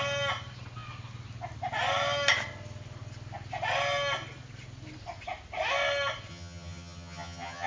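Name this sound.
chicken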